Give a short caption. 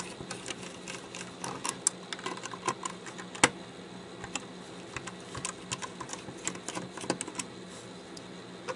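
Precision screwdriver backing out the tiny screws that hold the metal frame of a disassembled Canon PowerShot SX60 HS camera: light, irregular clicks and ticks of the tip on the screw heads and sheet metal.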